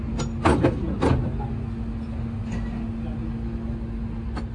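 A steady machine hum with a few sharp knocks in the first second and a half; the hum cuts off near the end with another knock.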